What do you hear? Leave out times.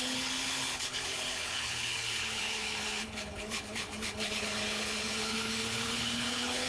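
Porsche race car's engine heard from inside the cockpit at race pace. Its pitch climbs under throttle and drops back sharply several times at gear changes and lifts.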